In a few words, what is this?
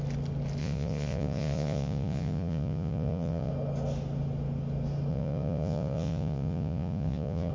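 ventilator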